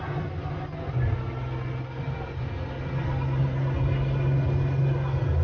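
Semi-truck's diesel engine held at high revs during a burnout, its rear wheels spinning on the pavement and smoking, getting somewhat louder in the second half. A thin, steady high whistle runs above the engine.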